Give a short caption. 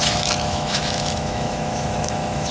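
Footsteps crunching on dry, gravelly desert ground, a few irregular steps, over a steady low hum.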